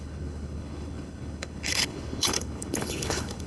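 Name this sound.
clicks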